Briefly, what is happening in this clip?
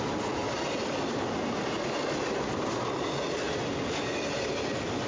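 Double-stack container well cars of a freight train rolling past: a steady, loud noise of steel wheels on rail, with wheels clicking over rail joints.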